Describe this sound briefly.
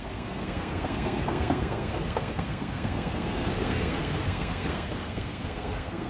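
Autorack freight cars rolling past close by: a steady rumble of steel wheels on the rail, with scattered clicks and clanks.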